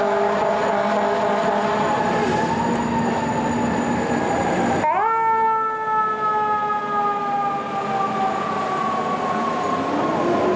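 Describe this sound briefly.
Fire apparatus mechanical siren.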